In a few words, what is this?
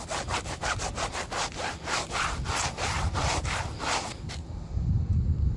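shoe scraping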